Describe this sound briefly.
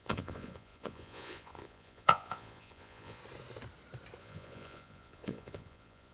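A few irregular clicks and knocks from a small ratchet and socket working a 13 mm bolt.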